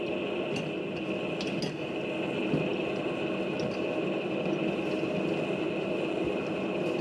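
Large commercial mixer running steadily, its motor and gear drive turning a beater through cookie batter in a steel bowl, with a constant high whine over a lower hum. The sound breaks off for an instant just after the start.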